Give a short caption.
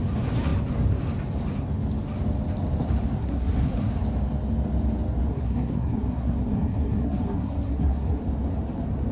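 Inside a moving city bus: the steady low rumble of the engine and road noise.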